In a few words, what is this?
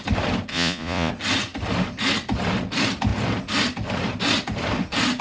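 pull-cord mixer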